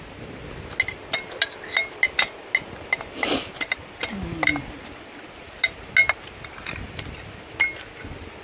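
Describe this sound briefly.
A metal spoon tapping and scraping against a clear food container while eating.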